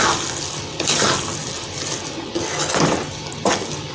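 Wooden spatula stirring sugared vermicelli in a metal kadhai, scraping and knocking against the pan a few times as the sugar is mixed in over low heat, with a faint sizzle beneath.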